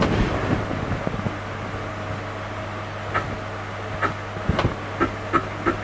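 A CNC-converted Sieg X2 mini mill's axes being jogged in tiny steps from a handheld handwheel pendant: short, irregular ticks over a steady low hum.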